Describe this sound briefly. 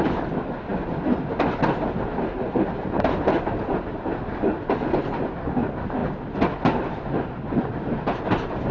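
Train carriage running along the track with a steady rumble and rattle.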